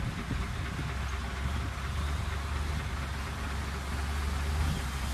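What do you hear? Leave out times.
Longtail boat engine running steadily under way.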